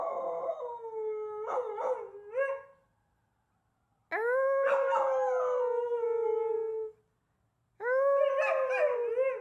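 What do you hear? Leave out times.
Four long, wavering howls with short gaps between them: a person howling to set a dog off, with the dog's howl overlapping in the later ones.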